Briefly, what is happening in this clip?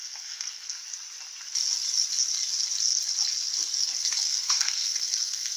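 Masala-coated sardines frying in hot coconut oil in a pan.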